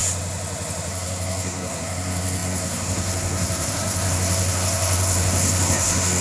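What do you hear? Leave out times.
Norfolk Southern GE diesel-electric freight locomotives, led by ES44AC 1065, passing close by under power.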